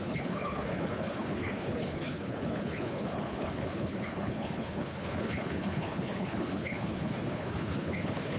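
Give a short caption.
Covered hopper cars of a freight train rolling past: a steady rumble of steel wheels on the rails.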